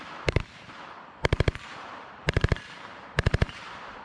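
Short full-auto bursts from an HK MP5 submachine gun in 9mm Parabellum: a couple of shots, then three bursts of about three to five rapid shots each, roughly a second apart, each trailing off in an echo.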